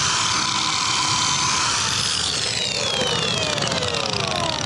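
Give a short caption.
Cordless angle grinder with a cutting disc running at speed with a loud hiss.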